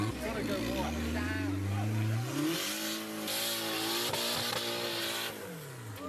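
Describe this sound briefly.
Off-road competition 4x4 engines revving up and down in repeated bursts under load, climbing a steep dirt slope.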